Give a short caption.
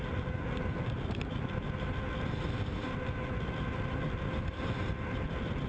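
A vehicle setting off and gathering speed.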